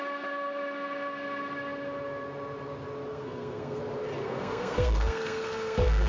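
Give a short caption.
Race car engine note held at one steady pitch, slowly fading away.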